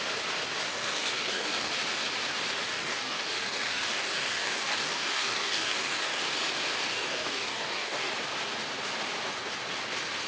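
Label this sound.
freight train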